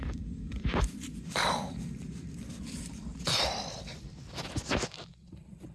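Footsteps on grass and handling rumble from a hand-held recording phone, broken by a few sudden louder noises; the loudest comes about three seconds in.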